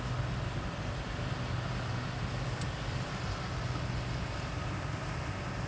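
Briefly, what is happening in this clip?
Two Gleaner combines (M2 and L2) running steadily under load while harvesting soybeans: a continuous drone of engines and threshing machinery.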